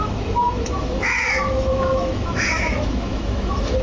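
A bird calling twice, two short harsh calls about a second and a half apart.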